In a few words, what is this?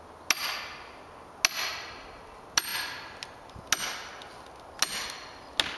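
falling tree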